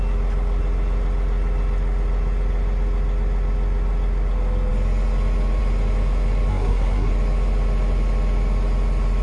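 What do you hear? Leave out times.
Truck engine and hydraulic pump running at a steady speed, powering a Fassi F660XP knuckle-boom crane as its boom and jib unfold.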